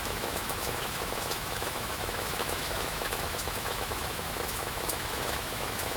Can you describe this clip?
Soundscapes > Nature
This is the sound of a light rain storm on the Atlantic coast in Castine, Maine. This was recorded during the late evening in mid-July, around 22:00h. The rain is falling onto a wooden porch, and the sound of the water hitting the furniture cushions is predominant. In the background, the rain can be heard falling on other trees and structures in the backyard. Way in the distance, you can hear the slight sound of the ocean, which was relatively calm that night. The mics are the A-10’s onboard pair, in an XY configuration. This was recorded from an open window, about 4 meters above the porch. The weather was cool in the low 20s celsius, humid, still, and raining.